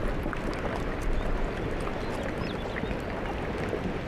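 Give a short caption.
Water lapping and sloshing among floating chunks of glacier ice, with many small clicks and crackles.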